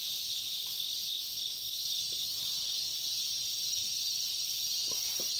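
Steady high-pitched chorus of crickets and other insects, finely pulsing, with a few faint taps near the end.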